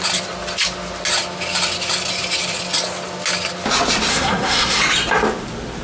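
Paper towel rubbing and crumpling against a plastic case fan and tabletop, with a few light clicks and knocks of small items being handled and set down, two of them close together near the end.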